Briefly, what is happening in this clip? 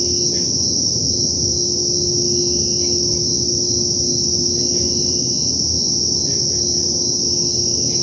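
Steady high-pitched cricket chorus over a constant low machine hum and rumble.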